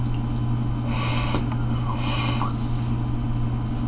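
A man breathing softly, two breaths a little over a second apart, over a steady low hum.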